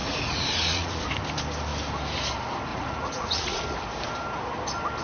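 Aviary ambience: several short, high-pitched bird chirps over a steady low hum, with a brief rustle about half a second in. The sound cuts off suddenly near the end.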